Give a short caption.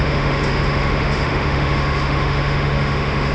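Passenger boat's engine running steadily: a loud, even low drone with a constant hum, heard from inside the cabin.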